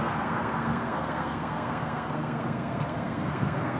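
Steady, low engine and tyre noise of cars rolling past one after another in a slow line, with a faint click about three seconds in.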